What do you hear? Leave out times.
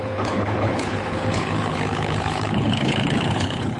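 A heavy engine, typical of a construction crane, running steadily with a low hum.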